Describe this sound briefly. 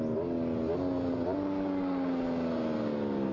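Superbike exhaust note as the bike rides past.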